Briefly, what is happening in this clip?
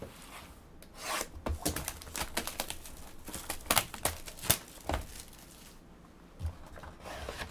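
Plastic wrap and foil packaging on a pack of basketball trading cards being torn open and crumpled by hand. The crinkling and tearing come in several spells with short pauses between them.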